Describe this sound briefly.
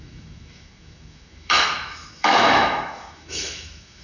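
Metal spoon clinking and scraping against a glass baking dish while mashed cassava purée is spread and smoothed.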